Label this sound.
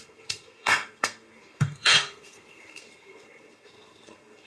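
mortar and pestle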